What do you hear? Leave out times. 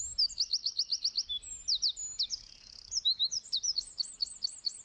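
Eurasian wren singing.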